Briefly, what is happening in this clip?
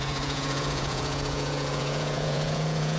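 Turbocharged 402-cubic-inch LS V8 of a Chevy pickup pulling hard, heard from inside the cab.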